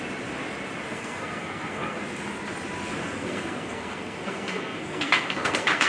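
A stack of plastic crates pushed along on wheels, rumbling steadily over the floor, with a quick run of sharp clatters near the end.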